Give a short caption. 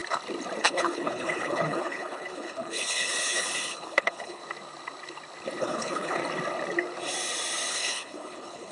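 Scuba diver breathing through a regulator underwater.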